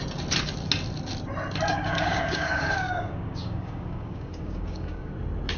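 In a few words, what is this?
rooster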